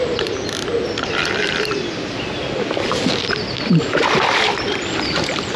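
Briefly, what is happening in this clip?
Riverside outdoor sound: birds calling and singing over a faint steady background of moving water.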